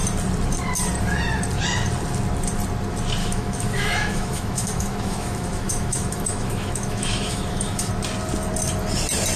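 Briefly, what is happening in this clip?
A hand kneading crumbly fresh cheese dough on a steel plate: soft pressing and rubbing with many light clicks, over a steady low hum.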